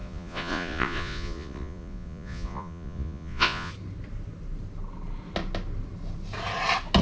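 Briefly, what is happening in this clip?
Kitchen knife cutting vegetables on a plastic cutting board: separate knocks as a cucumber is sliced, with some scraping.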